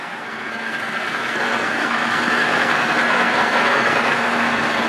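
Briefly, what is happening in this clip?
Class 56 diesel locomotive running as it moves slowly along a station platform at the rear of a passenger train.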